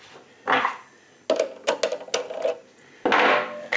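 Hard plastic pieces being handled by hand at the lathe: the freshly parted-off perspex disc and its swarf click and clink. A short rustle, then a quick run of sharp clicks, then a longer rustle near the end.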